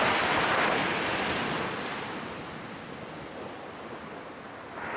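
Ocean surf: a wave breaking and washing out, fading over several seconds, then another swelling near the end.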